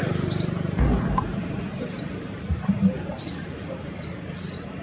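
A bird chirping four times, each call a short high note dropping in pitch, about one and a half seconds apart. A few dull low thumps come about a second in and again near the middle.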